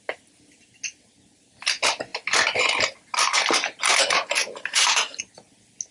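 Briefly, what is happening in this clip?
Cardboard packaging rustling and scraping as a boxed poker set is opened and handled, in several short spells with pauses between.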